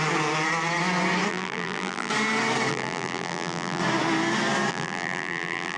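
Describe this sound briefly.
Several racing kart engines running round a circuit at once. Their overlapping pitches keep rising and falling as the karts accelerate out of corners and back off into them.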